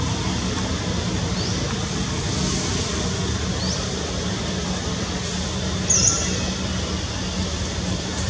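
Steady low outdoor hum with four brief, high-pitched chirps spread through it; the third, about five and a half seconds in, is the loudest.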